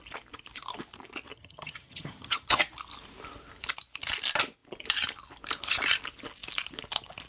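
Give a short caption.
Close-miked chewing and mouth sounds of eating steamed clams and other shellfish, with irregular clicks of metal tongs and kitchen scissors against shells.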